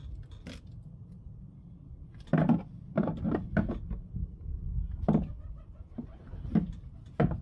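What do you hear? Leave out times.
A small cardboard box of sanding discs and its plastic wrapping are handled and opened, with crinkling and tearing.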